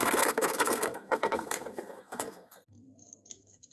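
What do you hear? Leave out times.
A metal blade scraping crusted mortar and rust off the steel blade of an old masonry trowel in quick, rasping strokes with sharp scratchy clicks.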